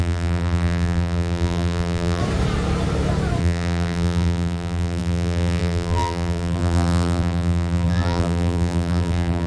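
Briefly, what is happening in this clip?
Busy street-market ambience: a steady low rumble of motorbike traffic, with people talking.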